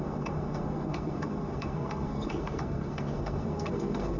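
Vehicle turn signal clicking steadily, about three ticks a second, inside the cab over low engine and road noise, as the vehicle turns off the road.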